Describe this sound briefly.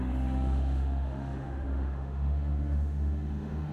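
Street traffic heard from a moving bicycle.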